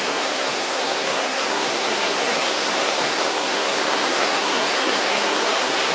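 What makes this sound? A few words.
stream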